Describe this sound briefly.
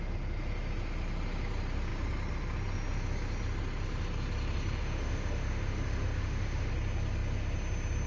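Diesel engine of a Mack truck idling, heard from inside the cab as a steady hum.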